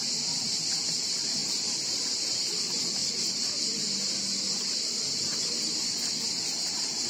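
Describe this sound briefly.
Steady, high-pitched chorus of cicadas chirring.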